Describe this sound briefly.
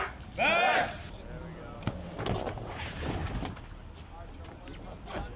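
Men's voices shouting in short bursts with pauses, at a distance and too far off to make out. Later a steady, even rushing noise takes over.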